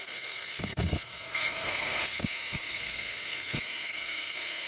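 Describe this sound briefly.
Corded angle grinder converted to a circular saw, running through an added speed controller.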